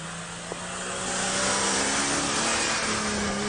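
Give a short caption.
Off-road 4x4's engine revving hard and held at high revs under a steady hiss.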